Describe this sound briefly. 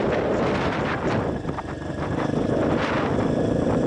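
Motorcycle engine running under way, mostly buried in wind rushing over the microphone.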